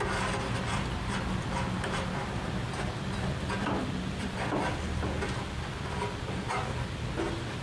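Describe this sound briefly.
Scattered faint clicks and taps of a screwdriver and hands working screws into a sheet-steel computer case chassis, over a low steady hum.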